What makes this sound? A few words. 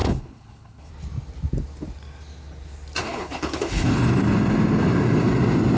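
car engine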